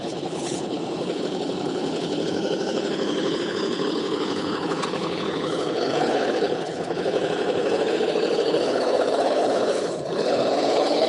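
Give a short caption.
Electric motors and geartrains of RC scale crawlers whining as they climb over rock. The pitch rises and falls with the throttle, with a few brief dips.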